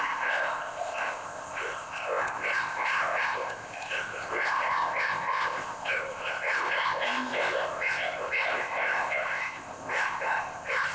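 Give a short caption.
A pack of hunting dogs yelping and barking excitedly, many high-pitched overlapping yelps in quick succession.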